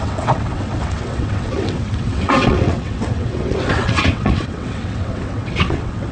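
A few sharp knocks and scuffs as a tandoor oven packed with skewered lamb is closed off and wrapped in heavy cloth sacking. The loudest knocks fall about two seconds in and again about four seconds in, over a low steady rumble.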